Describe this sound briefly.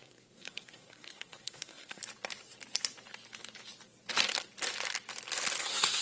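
A clear plastic bag of reindeer food mix crinkling as it is handled.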